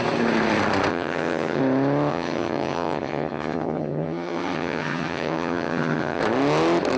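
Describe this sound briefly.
Mitsubishi Lancer Evolution rally car's turbocharged four-cylinder engine revving hard, its pitch climbing and dropping again and again through gear changes as the car passes at speed.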